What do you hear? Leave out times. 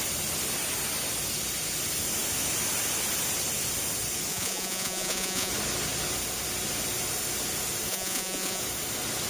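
Engine-room machinery running steadily.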